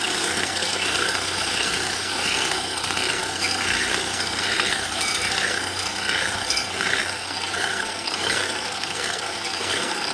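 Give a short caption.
Electric hand mixer running at speed, its steel beaters whipping cream in a ceramic bowl with a steady motor whine and a faint, even rattle.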